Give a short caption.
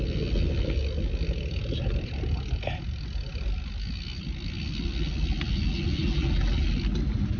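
Cervelo Aspero gravel bike's 650b wheels on 47c tyres rolling fast over a dirt singletrack, a steady low rumble and rush.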